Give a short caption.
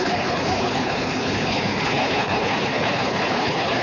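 A few knocks.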